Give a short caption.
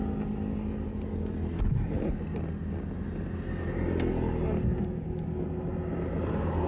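A Yamaha MT15's single-cylinder engine runs through an SC Project full-system exhaust while riding, its revs rising and falling again and again as it accelerates and eases off.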